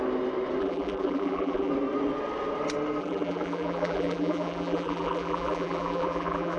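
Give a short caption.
Zugo e-bike's electric motor whining while riding.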